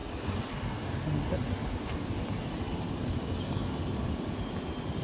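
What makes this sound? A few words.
motor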